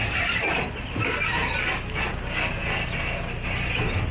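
Resort shuttle train running at low speed: a steady low engine hum with scattered rattles and knocks from the carriage.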